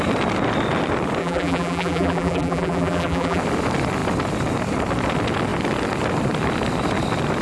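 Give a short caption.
Steady wind rush buffeting a phone microphone carried on a moving vehicle, mixed with road and engine noise.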